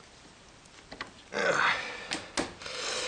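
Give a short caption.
A Kawasaki Z750's aftermarket exhaust silencer being worked loose from its mounting bracket by hand: a few light metal clicks.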